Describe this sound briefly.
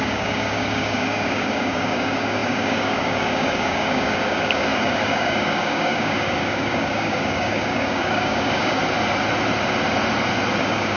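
Diesel engine of a box truck climbing a steep grade, a steady low drone that grows gradually louder as the truck comes up the hill toward the listener.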